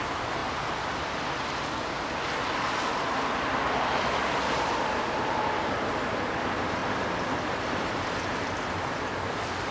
ул. Вавилова, строение, Москва, Россия - On Vavilova street
On Vavilova street near Gagarinsky shopping center, where there is a pedestrian crossing. You can hear cars driving on wet asphalt, the snow is melting. Warm winter. Evening.
Центральный федеральный округ, Россия